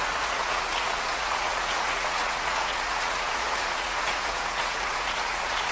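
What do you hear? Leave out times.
A large audience applauding steadily and at length.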